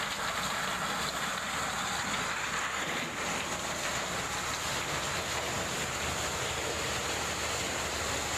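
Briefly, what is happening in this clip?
Engine-driven corn sheller running steadily while threshing unhusked ears: a dense mechanical din with an engine hum beneath it and a steady high whine.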